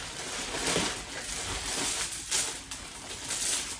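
Soft, irregular rustling of a shiny blue bag being handled while its red drawstring is worked loose.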